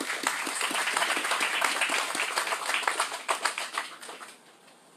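Audience applauding: a burst of clapping that starts at once, stays dense for about three and a half seconds, then thins out and dies away.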